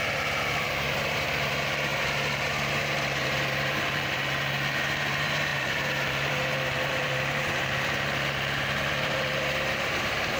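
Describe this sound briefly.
Farm tractor's diesel engine running steadily under load as it pulls a disc harrow through tilled soil.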